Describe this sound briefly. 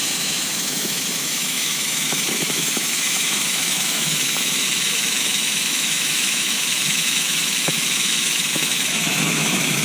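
Steady, even hiss-like background noise with no distinct events.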